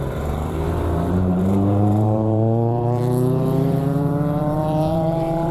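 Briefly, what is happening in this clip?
1991 Suzuki RGV250 VJ22's two-stroke V-twin, through Arrow exhausts, pulling away and accelerating up through the gears. The pitch climbs, falls back at each gear change.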